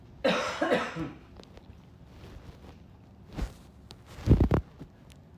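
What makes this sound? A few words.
cough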